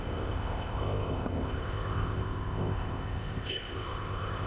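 Wind buffeting the microphone while moving fast along a street, a heavy uneven rumble over street and traffic noise. A brief high toot comes near the end.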